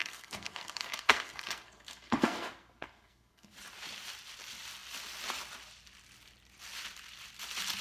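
Plastic bubble wrap crinkling and rustling as it is unfolded from around a circuit board, with two sharp crackles about one and two seconds in.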